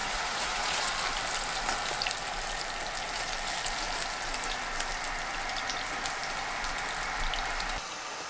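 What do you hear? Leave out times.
Food sizzling and crackling in a pan: a dense hiss full of tiny pops.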